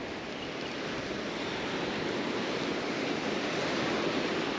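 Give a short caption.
Gulf surf breaking and washing up the sand: a steady, even rush of waves.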